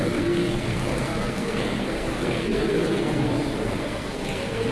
walking In the gallery, Fountain
Munich, Germany, 11 May 2014, ~12:00